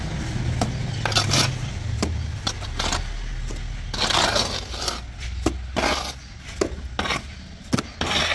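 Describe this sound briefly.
Steel mason's trowel scraping wet mortar off a brick wall and clicking against it and the screed, taking off the excess: a run of short scrapes and sharp clicks at irregular intervals.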